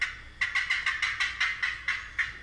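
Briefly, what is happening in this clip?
Wild turkey calling on a turkey call: a few spaced yelps.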